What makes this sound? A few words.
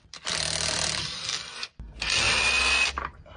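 impact wrench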